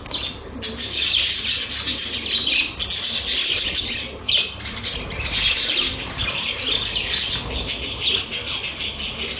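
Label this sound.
budgerigar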